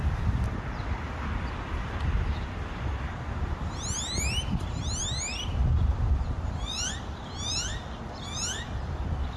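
A golf club strikes the ball in a tee shot, one sharp crack near the end. Before it, a bird calls in two runs of quick rising whistled notes, over a low rumble.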